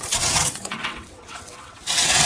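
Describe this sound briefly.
A dog biting and crunching mouthfuls of snow in short, irregular bursts.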